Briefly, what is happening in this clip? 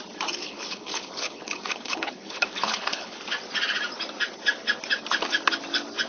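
Irregular scraping and clicking of a small hand tool digging and scraping packed soil and grit along the base of a wire-mesh bird cage.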